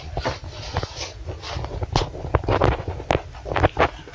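Irregular sharp knocks and clicks, about half a dozen in the second half, over faint rustling, like something being handled or moved about.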